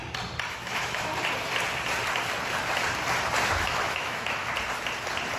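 Congregation applauding, many hands clapping together. It starts suddenly and fades near the end.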